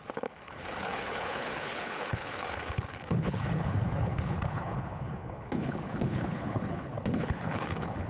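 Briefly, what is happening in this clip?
Aerial fireworks display: shells launching and bursting overhead in a steady run of sharp bangs, some in quick clusters, over a continuous crackling hiss from the bursts and their tails.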